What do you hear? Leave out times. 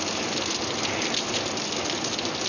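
Steady rain falling: an even hiss with a dense patter of drops.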